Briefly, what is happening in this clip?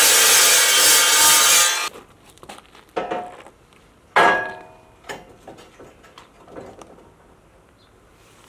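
Evolution toothed-blade chop saw cutting through steel tubing.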